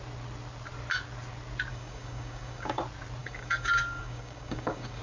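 Small brass scale-model parts being handled and set down: a handful of sharp clicks and light metallic clinks, the loudest about a second in and one ringing briefly near four seconds, over a low steady hum.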